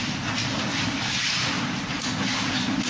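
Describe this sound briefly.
Irregular sharp slaps and knocks of forearms and hands meeting as two Wing Chun practitioners strike and block at close range, over rustling clothes and heavy breathing.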